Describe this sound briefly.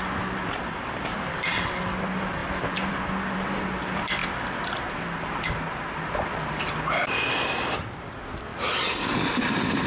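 Chopsticks and a ladle lifting and scraping noodles with scattered clicks against the dishes.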